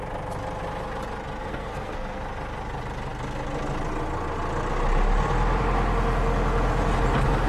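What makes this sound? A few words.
tractor engine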